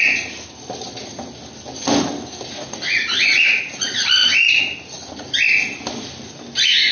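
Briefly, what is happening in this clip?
Cockatiels calling.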